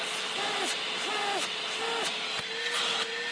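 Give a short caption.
Milwaukee M18 cordless wet/dry vacuum running steadily: a motor whine under the rush of air through the hose.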